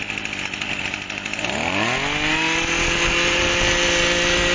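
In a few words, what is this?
brush cutter engine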